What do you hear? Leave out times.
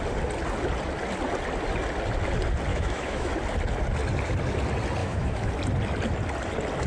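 River current rushing steadily past, an even noise of flowing water.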